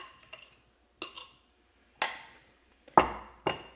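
A metal spoon clinking against a glass mixing bowl several times, about once a second, as egg mixture is scraped out of it. About three seconds in comes a heavier knock, the bowl being set down on a wooden cutting board.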